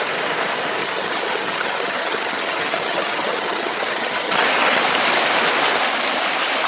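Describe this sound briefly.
Small forest stream splashing over a low cascade.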